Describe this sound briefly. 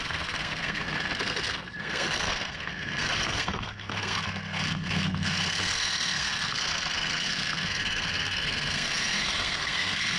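RC car driving with its on-board camera: the motor's whine rises and falls in pitch as it speeds up and slows, over a steady rush of its tyres running on gravel and pavement.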